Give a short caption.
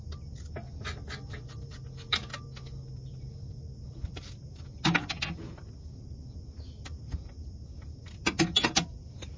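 Hand ratchet clicking in short runs and tools clinking against metal, with a few louder knocks, as the 10 mm transmission pan bolts are backed out. A steady insect chorus and a low hum run underneath.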